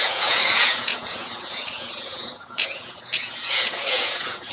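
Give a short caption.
Electric-converted Mugen MBX8 1/8-scale buggy on a 4S LiPo: its electric motor and drivetrain whine, rising and falling as the car speeds up and slows.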